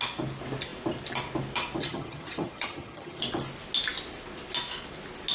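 Close-up eating sounds: a metal fork clinking on a dish and wet chewing and lip smacks of fresh fruit, a string of short sharp clicks several times a second.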